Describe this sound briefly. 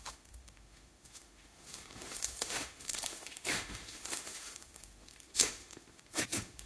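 Thick slime being stretched, pressed and poked by hand, giving sticky crackles and pops in irregular clusters.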